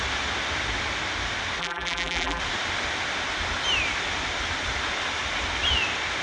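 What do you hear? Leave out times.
Steady rushing hiss of a waterfall pouring into a gorge pool.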